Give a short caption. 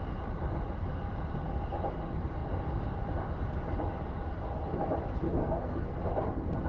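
Keihin-Tohoku Line electric train running at speed, heard from inside the front car: a steady rolling rumble with a steady whine on top.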